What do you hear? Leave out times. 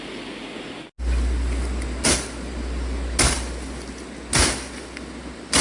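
Grass and weeds being cut by hand with a blade.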